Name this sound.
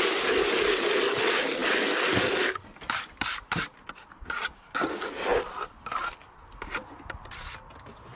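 scraping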